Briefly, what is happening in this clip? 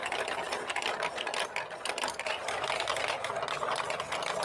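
Plastic marbles rolling and rattling through a Lego Duplo marble run's plastic funnels and chutes: a dense, continuous clatter of small clicks.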